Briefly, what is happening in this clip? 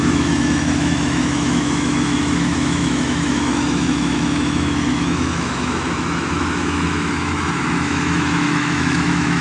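Large Jacobsen mower's engine running steadily while mowing.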